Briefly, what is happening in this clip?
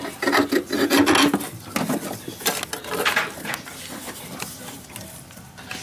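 Handling noise as a metal fan-switch bracket is worked onto a stud by gloved hands.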